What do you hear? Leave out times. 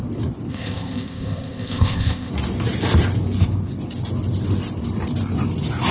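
Two dogs, a blue pit bull and a black-and-tan dog, sparring at close quarters.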